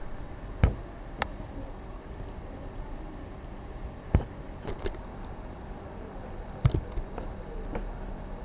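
Scattered computer mouse clicks and a few keyboard keystrokes, about nine sharp clicks spread unevenly over a faint steady hiss. A brief low noise comes right at the start.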